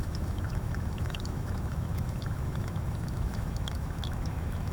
Soundscapes > Nature
flood stream 1 - black river - 01.16.26
A tiny stream formed from the river flowing past its bank sings with birds and wind.
river, stream, water, wind